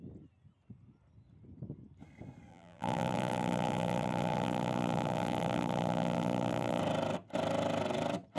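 Cordless drill running under load at a fixing point on a corrugated fibre-cement roof tile: a steady motor whine for about four seconds, a brief stop, then another short run and a few quick bursts near the end.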